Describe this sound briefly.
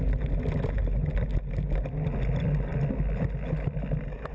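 Mountain bike rolling fast down a dirt trail, heard from a camera mounted on the front fork.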